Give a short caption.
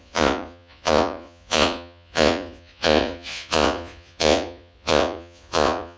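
Small sledgehammer (club hammer) striking a painted wall again and again, chipping its surface.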